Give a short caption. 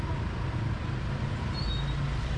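Motorbike engines running steadily in a crowded market lane: a continuous low rumble under general street bustle.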